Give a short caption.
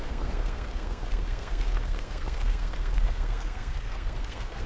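Steady rushing noise like flowing water, a stream-like ambience with a deep rumble underneath.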